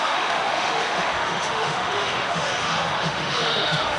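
Arena crowd noise from a basketball game, with sneakers squeaking on the hardwood court and a basketball being dribbled.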